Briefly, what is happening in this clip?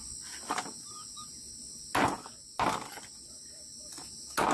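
A large knife chopping a raw chicken into pieces on a wooden chopping block: sharp whacks in bursts of several quick strokes with pauses between. A steady high insect chirring runs behind.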